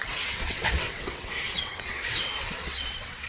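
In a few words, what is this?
bird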